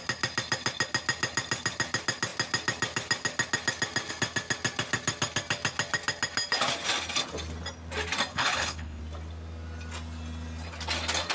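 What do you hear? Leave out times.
Excavator-mounted hydraulic rock breaker on boulders, over the excavator's diesel engine running.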